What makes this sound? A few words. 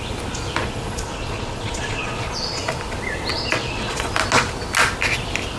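wafer sheet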